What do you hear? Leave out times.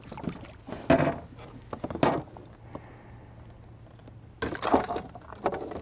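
Scattered knocks, taps and rustles of handling aboard a fishing kayak as a small bass is landed.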